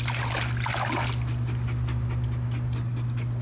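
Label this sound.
water splash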